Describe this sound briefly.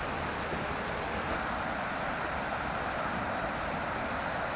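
Steady rush of water from a rocky stream.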